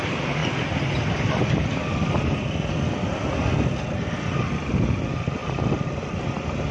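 Motorcycle ridden at highway speed: wind buffeting the phone microphone over a steady rush of engine and road noise.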